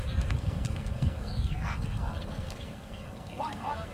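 Open-air soccer match sound: a low rumble of wind on the microphone, easing off about halfway through, with a few distant shouts from players and sideline and scattered faint taps.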